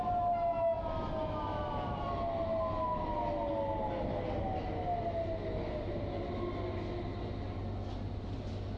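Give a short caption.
London Underground Hammersmith & City line train heard from inside the carriage.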